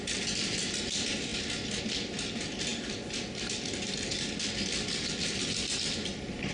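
Camera noise picked up while zooming in: a faint crackling, ticking hiss that starts just after the beginning and stops about a second before the end, then a short low thump.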